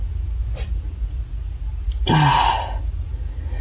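A woman sighing once: a single breathy exhale lasting under a second, a little after two seconds in, over quiet room tone.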